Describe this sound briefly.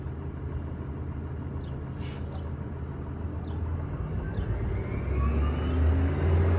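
Orion VII Next Generation hybrid-electric city bus with a lithium-ion battery drive, standing with its diesel engine running steadily.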